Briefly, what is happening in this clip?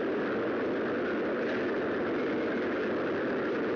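Dense, steady noise of a very large crowd cheering and shouting.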